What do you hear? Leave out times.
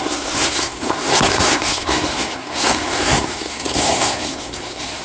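Polyester tent fabric and its carry bag rustling and scraping as the bag is worked down over the folded pop-up tent.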